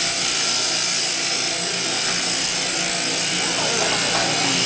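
Sheep-shearing handpiece driven from an overhead shaft, running without a break as it clips through the fleece: a steady, dense buzz with a low hum underneath.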